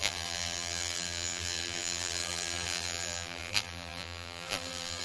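Small hand trowels digging into hard, stony soil while planting grass, giving three short, sharp clicks over a steady outdoor hiss and low rumble.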